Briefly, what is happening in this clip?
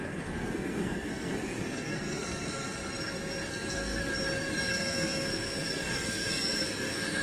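A Škoda-built ChS7 electric locomotive and its passenger coaches roll past on the rails, the rumble growing louder as the locomotive comes close and passes.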